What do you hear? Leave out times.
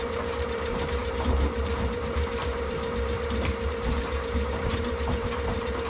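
Electric drain-cleaning machine running steadily with an even motor whine, its cable spinning in a kitchen sink drain line to cut through a grease blockage.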